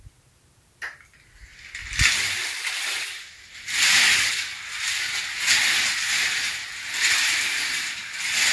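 K'Nex roller coaster train running along its plastic track: a rushing rattle of wheels that swells and fades as it goes through the layout. It starts about one and a half seconds in, after a few sharp clicks, and stops suddenly near the end as the train comes to rest on the brake run.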